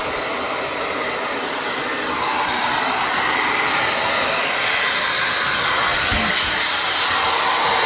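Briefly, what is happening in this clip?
Handheld hair dryer blowing steadily as it dries a wet dog's coat, its rush swelling and easing as it is moved about. A few soft low thumps come through now and then.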